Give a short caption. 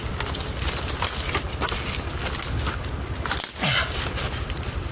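Dry twigs and sticks snapping and rustling as they are broken and stacked onto smoking kindling, with irregular sharp crackles and pops as the small campfire catches alight.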